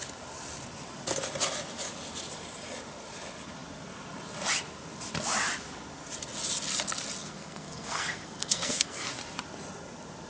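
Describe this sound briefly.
Paper and cardboard gift packaging being handled by hand.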